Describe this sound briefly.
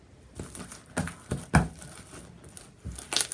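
Sticky slime worked by hand, stretched, squeezed and pressed against a tabletop.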